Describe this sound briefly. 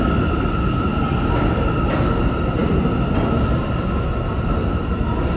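New York City Subway A train pulling out of the station, its wheels squealing on the rails in a steady high ring over the rumble of the cars. The sound fades slowly as the train recedes.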